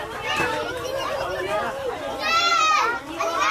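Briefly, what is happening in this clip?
A crowd of children chattering and calling out over one another.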